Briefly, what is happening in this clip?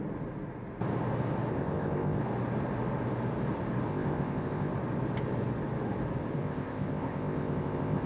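A Jeep Avenger's 1.2 turbocharged three-cylinder petrol engine and road noise while driving, a steady drone.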